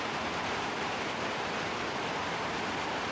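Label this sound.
rain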